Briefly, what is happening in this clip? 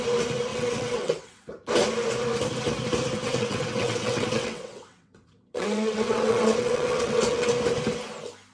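Handheld immersion blender puréeing strawberries and blueberries in a glass bowl.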